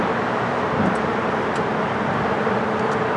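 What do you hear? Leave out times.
Steady hum of a running vehicle engine and traffic noise.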